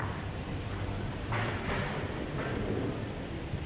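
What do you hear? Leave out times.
Steady indoor background hum and noise.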